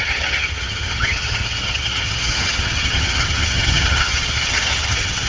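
Steady rushing hiss of a GT Snowracer's skis sliding over snow at speed, with wind buffeting the camera microphone in a low rumble.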